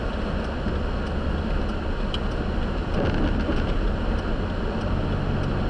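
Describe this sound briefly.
Car driving on snowy roads, heard from inside the cabin: a steady rumble of engine and tyres.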